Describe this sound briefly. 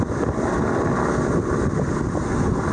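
Wind buffeting the microphone: a steady, loud, rumbling rush that flickers constantly, with no breaks.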